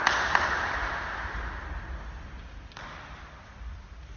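The last strokes of a table tennis rally: the ball clicks sharply off paddles and table about three times a second and stops about half a second in. A hiss fades away over the next two seconds, and a single knock follows about three seconds in.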